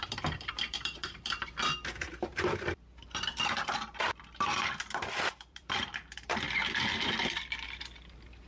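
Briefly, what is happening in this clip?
Ice cubes and a stirrer clinking against a tall drinking glass as iced instant coffee is made, in a quick run of clinks and knocks.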